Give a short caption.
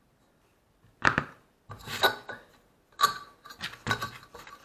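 The metal housing of an Ursus C-360 tractor starter motor is knocked and scraped as it is pulled apart during disassembly. A few faint clicks come first.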